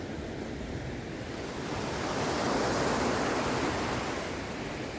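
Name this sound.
ocean waves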